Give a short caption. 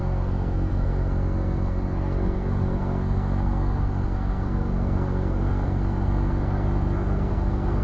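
Honda CBR150R's single-cylinder four-stroke engine pulling uphill under steady load.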